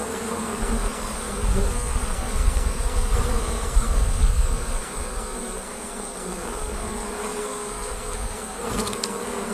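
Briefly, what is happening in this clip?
A honey bee swarm hanging in a cluster, thousands of bees making a steady, even buzzing hum.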